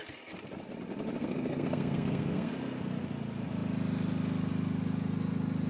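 Predator 3500 inverter generator's single-cylinder engine starting on its electric starter, catching within about a second and running. A little past halfway it steps up to a higher, steady speed.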